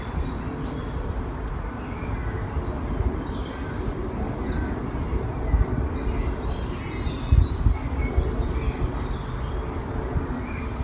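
Small birds singing and chirping in short scattered phrases, over a steady low rumble.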